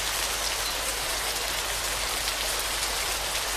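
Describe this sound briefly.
Steady rain falling: an even hiss of dense drops, with faint ticks of single drops and a low rumble underneath.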